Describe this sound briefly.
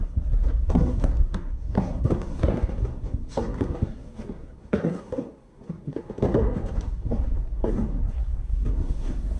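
A golden retriever pawing at and nosing a small cardboard box across carpet: irregular thumps, taps and scuffs of cardboard.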